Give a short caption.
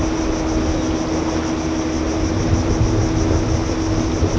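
Shoreline ambience: wind rumbling unevenly on the microphone, under a steady low hum and an even, high-pitched insect buzz.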